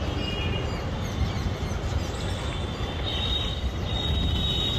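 Train crossing a bridge: a steady low rumble with faint high squealing tones from the wheels.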